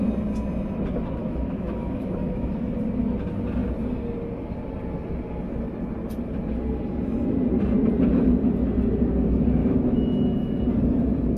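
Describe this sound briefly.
Alstom Citadis tram on Paris line T3a running along the track: a steady rumble of wheels on rail, with a faint motor whine that slowly falls in pitch.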